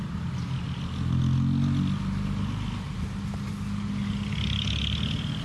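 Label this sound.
dump truck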